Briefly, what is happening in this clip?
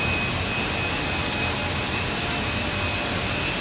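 Running machinery of a rubber extrusion and vulcanization production line: a continuous, even rush of fans and motors with a low hum and a faint steady high whine. It grows louder.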